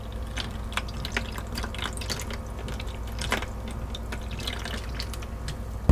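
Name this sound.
scrubbing brush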